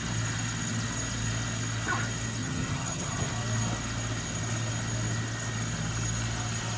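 Several military helicopters running on the ground before takeoff: a steady, loud drone of rotors and engines, with a thin, steady high whine above it.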